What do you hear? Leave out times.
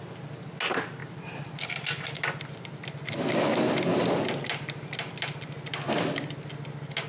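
Metal hand tools and parts clinking and knocking at irregular intervals during work on a scooter engine, with a few louder knocks and a short scraping rattle. A faint low steady hum runs underneath.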